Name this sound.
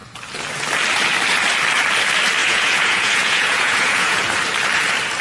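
applause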